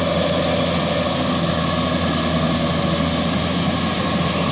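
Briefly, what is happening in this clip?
Kubota DC-105X combine harvester's diesel engine running steadily under load while it harvests rice.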